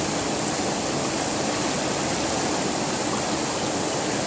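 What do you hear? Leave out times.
Steady rush of river water pouring over a weir and churning through the rocky rapids below it.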